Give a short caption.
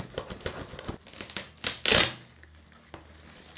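A plastic-wrapped parcel being ripped open: a series of loud, irregular ripping and crinkling noises as the plastic wrap and packing tape are torn.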